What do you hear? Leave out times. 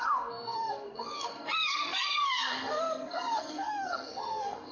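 Mudhol hound puppies whining.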